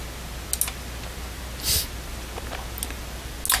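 A few sparse clicks of computer input as digits are keyed into a TI-84 calculator emulator, about a second apart, with the loudest near the end.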